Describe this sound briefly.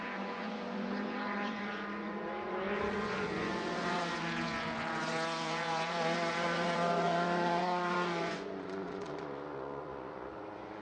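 Opel Kadett GSi race car's four-cylinder engine driven hard on track, its pitch falling and rising repeatedly as it brakes, shifts gear and accelerates past.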